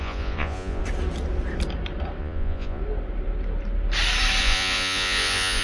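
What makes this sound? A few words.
power tool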